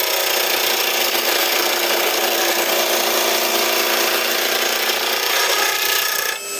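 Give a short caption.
Milling spindle running a gear cutter through a change-gear blank, a loud steady grinding cutting noise.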